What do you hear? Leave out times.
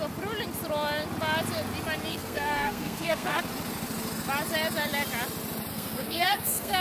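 Motorcycle engine running on the move in city traffic, with a vehicle horn.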